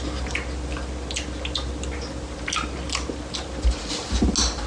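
A person chewing a mouthful of scrambled eggs, faint, with scattered small clicks and one sharper click a bit after four seconds in.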